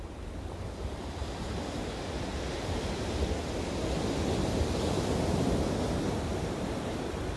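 Sea waves breaking and washing up a pebble beach; the surf swells to its loudest around the middle and then eases off.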